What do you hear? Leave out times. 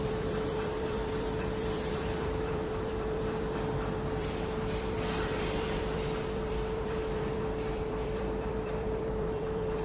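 Steady machinery din of a steel rod mill's scrap and furnace bay, with a constant hum throughout.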